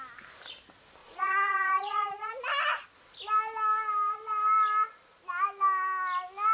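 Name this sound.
child singing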